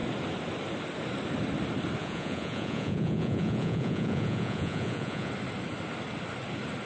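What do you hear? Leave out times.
Thunder during a night thunderstorm.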